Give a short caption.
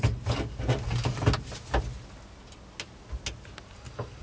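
Irregular small clicks, taps and scrapes of hands and a pin working at a pickup truck's dashboard ignition lock cylinder, trying to release the drilled-out old cylinder.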